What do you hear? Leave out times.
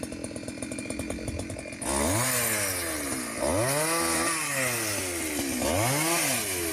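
Chainsaw cutting mù u (tamanu) wood.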